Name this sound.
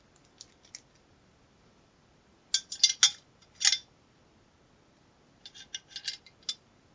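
metal parts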